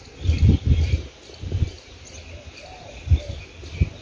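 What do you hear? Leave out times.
An approaching WAG-9 electric locomotive sounds its horn.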